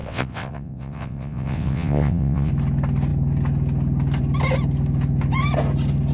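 An engine idling with a steady low hum, coming up about one and a half seconds in. A few knocks and rustles from the camera being handled and set down come before it.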